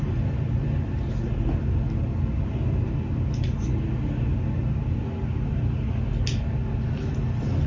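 Steady low rumble of background room noise, with a few faint light clicks as a flat iron is clamped and drawn through wig hair.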